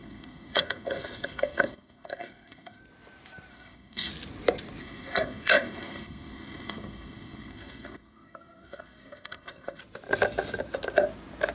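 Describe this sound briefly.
Hard plastic cases being handled, making clusters of sharp clicks and taps with a few louder snaps, broken by quiet pauses.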